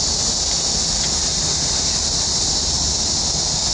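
Steady high-pitched insect chorus, with a low rumble of wind on the microphone underneath.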